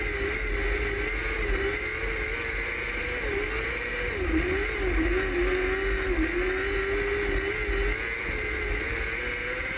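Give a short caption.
Onboard engine of a non-wing micro sprint car racing on a dirt oval. The engine note holds high and steady.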